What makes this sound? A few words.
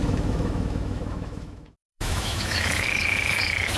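frog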